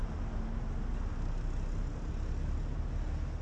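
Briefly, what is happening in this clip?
Street ambience: a steady rumble of city traffic, with low wind rumble on the microphone.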